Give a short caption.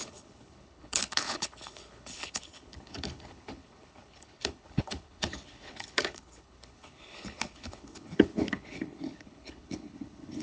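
Thin plastic card sleeves and their packet crinkling and rustling in the hands, in short bursts with small clicks, as a trading card is slid into a sleeve and a clear plastic holder.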